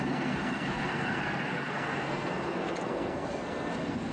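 Passenger train rolling slowly past along a station platform: the steady running noise of the train and its wheels on the rails.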